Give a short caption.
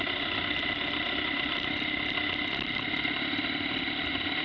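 2015 BMW R1200GS Adventure's liquid-cooled boxer-twin engine running at a steady, unchanging pitch while the bike is ridden along at an even speed.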